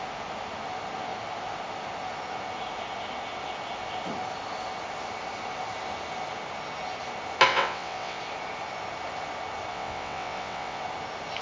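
Steady low hum of a quiet workshop, with one sharp, short knock a little past seven seconds in, typical of a wooden dowel tapping against something hard as it is handled.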